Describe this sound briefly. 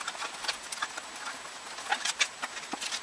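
Irregular light taps, clicks and rustles of a hardboard interior trim panel and its vinyl cover being handled and laid out on a workbench.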